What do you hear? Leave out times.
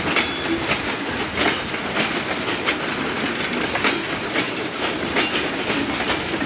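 Freight train of railroad tank cars rolling past.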